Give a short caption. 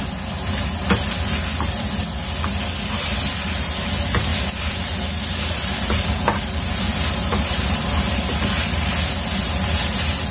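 Flat rice noodles sizzling steadily in a hot non-stick frying pan while being stir-fried with a wooden spatula, with a few light knocks of the spatula against the pan.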